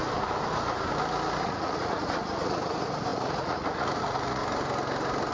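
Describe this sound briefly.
Go-kart engine running at speed, its pitch gently rising and falling as the revs change through the corners.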